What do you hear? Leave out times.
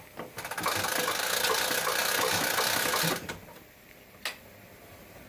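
Wind-up cabinet gramophone being cranked.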